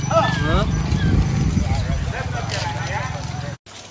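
A large flock of goats and sheep bleating, many overlapping short calls, over a steady low rumble from the moving herd. It cuts off suddenly near the end.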